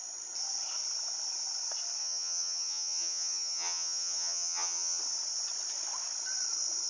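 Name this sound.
insects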